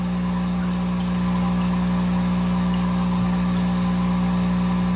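Steady low electrical hum of running aquarium equipment in a fish room, one unchanging drone with a few higher overtones.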